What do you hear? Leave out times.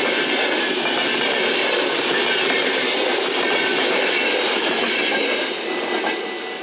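An intercity train of DB passenger coaches passes over the level crossing at speed.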